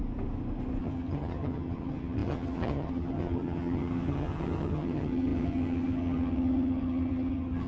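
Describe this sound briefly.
Side-load garbage truck running with a steady drone.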